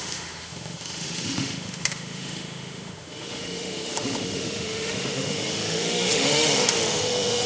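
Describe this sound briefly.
Honda Z50 mini bike's small single-cylinder four-stroke engine running steadily up close.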